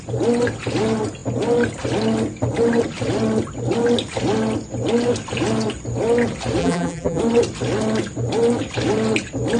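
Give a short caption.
Consul 13 kg top-load washing machine agitating a full load.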